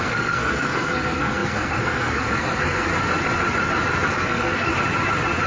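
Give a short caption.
Yongwon SP300 cone crusher running at 1050 rpm and crushing gravel: a loud, steady machine noise with a high whine over it.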